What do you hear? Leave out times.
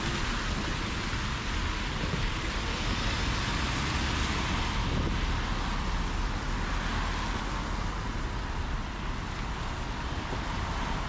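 Buses and traffic on a rain-wet city street: a steady low engine rumble and tyres hissing on the wet road.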